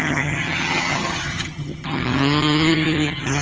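Dirt bike engine revving hard under load on a steep hill climb, the pitch rising and falling with the throttle. About one and a half seconds in it breaks off and a bike engine comes in again, climbing in pitch, holding, then wavering as the throttle is worked.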